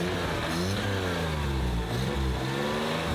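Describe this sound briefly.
Car engine just started and being revved over and over.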